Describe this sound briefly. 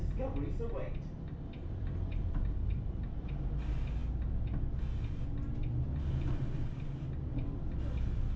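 Volvo B8RLE bus's Euro 6 diesel engine and ZF automatic gearbox running under way, heard from the driver's cab as a steady low rumble.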